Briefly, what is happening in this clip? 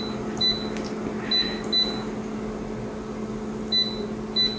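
Photocopier touch-panel key beeps: a short high beep at each tap, about ten of them, irregularly spaced, over a steady low hum.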